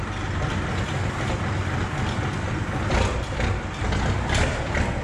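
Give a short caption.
Turbocharged diesel tractor engine being started from the cab: after a few knocks.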